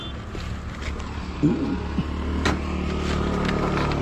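A motor vehicle engine running steadily, with a brief wavering sound about halfway through and a sharp click.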